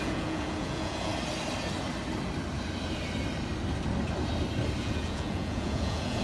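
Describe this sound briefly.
A fast-moving double-stack intermodal freight train passing close by: steady rolling noise of steel wheels on the rails under loaded container well cars, with faint high-pitched squeals coming and going.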